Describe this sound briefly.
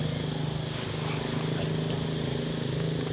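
A motor engine running steadily at idle, a low even hum, with a few faint clicks over it.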